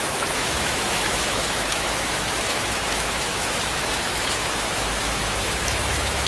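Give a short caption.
A steady, even hiss with faint scattered ticks in it, cut in and out abruptly.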